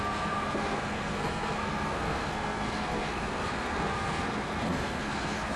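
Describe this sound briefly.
Running sound heard inside a JR 213 series electric multiple unit, motor car KuMoHa 213-3: a steady rumble of wheels on rail with a faint high whine running through it.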